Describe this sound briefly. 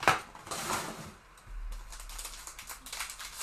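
Hands handling a stack of Topps Chrome trading cards.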